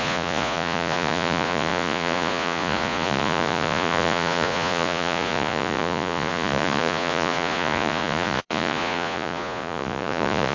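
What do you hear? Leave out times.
Small ocean waves breaking and washing up a sandy beach, foam spreading and hissing in a steady rush of surf.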